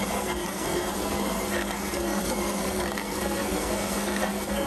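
Kenwood Prospero+ 900W stand mixer running steadily with an even hum, kneading flour dough in its stainless steel bowl.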